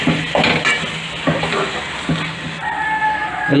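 Steel spoon stirring onion and tomato masala frying in a metal pan: a steady sizzle with several sharp scrapes and knocks of the spoon against the pan in the first couple of seconds. A brief steady high tone sounds about three seconds in.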